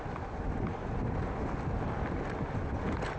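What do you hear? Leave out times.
Wind buffeting the microphone and bicycle tyres rumbling over brick paving while riding.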